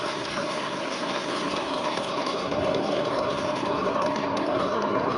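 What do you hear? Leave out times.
Motor-driven wooden corn sheller running steadily.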